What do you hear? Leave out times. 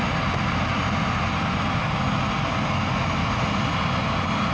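Boeing 767-300ER's twin jet engines running at low taxi thrust.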